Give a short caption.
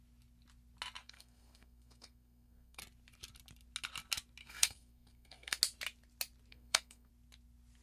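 Springfield Armory 1911 Lightweight Operator pistol worked by hand with snap caps: magazine, slide and hammer cycled and dry-fired.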